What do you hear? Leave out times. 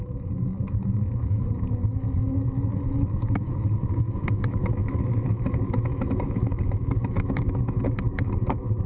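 Steady low rumble of road vibration and wind picked up by a GoPro on a moving bicycle's handlebar mount, with scattered sharp knocks as the wheels roll over the joints of a slab-paved path.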